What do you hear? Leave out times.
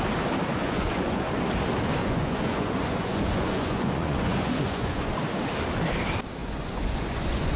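Big-volume river rapids rushing and splashing over the bow of a kayak, heard close up from a camera on the boat, with wind buffeting the microphone.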